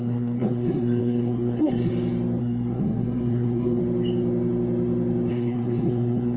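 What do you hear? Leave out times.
Microwave oven running with its steady electrical hum.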